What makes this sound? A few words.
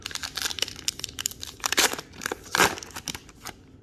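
card pack wrapper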